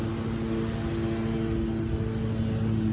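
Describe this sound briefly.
A motor vehicle engine idling steadily.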